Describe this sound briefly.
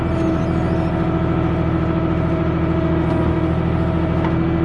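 Bull V2 backhoe loader's diesel engine running steadily as the backhoe digs soil, with a whine that comes and goes over the engine hum.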